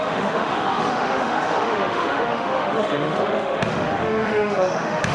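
Overlapping chatter of spectators in a large sports hall, with a couple of sharp knocks near the end from a basketball bouncing on the wooden court.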